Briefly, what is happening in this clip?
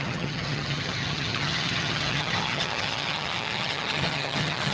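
Small decorative fountain jets splashing into a shallow tiled water channel.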